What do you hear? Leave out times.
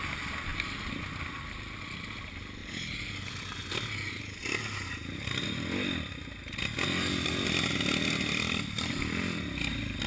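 Pit bike engine running as the bike rides along a dirt trail.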